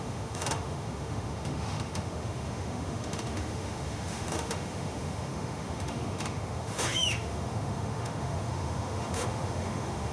Diegem, Machelen, Belgium - Creaky fence and tree duet
Outside an abandoned factory, walking on the street, I heard a creaking sound. The sound was being produced in a place where a steel fence and a young tree have become tangled together. When the wind passes through, the tree and the fence rub against each other and the friction produces a particular sound. Close by, there is a railway track; a train enters the recording at some point and you can hear its horn. Also, the derelict factory which is near to the creaky tree is visited very regularly by folks who want to dump old stuff; you can hear their cars passing close by, and quite fast too. Finally, the abandoned factory is itself very creaky and sonorous, and so the sounds of it rattling in the wind are also present here. To make this recording, I strapped the EDIROL R-09 very close to the place where the creaking sound was happening, using cable ties. I then left it there for a while to document the sonic situation.
Vlaams-Brabant, Vlaams Gewest, België - Belgique - Belgien